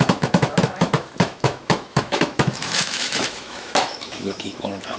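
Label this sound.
cardboard box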